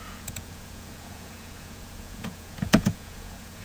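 Computer keyboard keystrokes: a couple of faint clicks about half a second in, then a louder cluster of key presses around three seconds in, over a low steady hum.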